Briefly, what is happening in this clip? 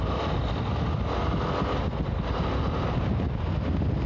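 Yamaha Ténéré 250's single-cylinder engine running at a steady cruise, buried in heavy wind rumble on the action camera's microphone.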